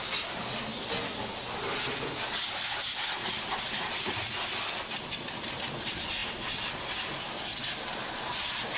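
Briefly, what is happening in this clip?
Steady, loud hiss from the engine-cleaning equipment fed by hose into a Toyota Crown's engine bay during an engine cleaning.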